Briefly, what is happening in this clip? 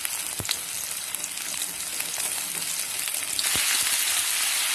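Chopped onion and prawns sizzling in hot oil in a frying pan.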